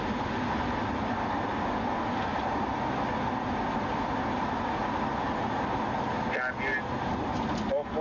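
Steady road and engine noise of a police cruiser driving at highway speed, heard from inside the car. A short burst of radio voice comes in near the end.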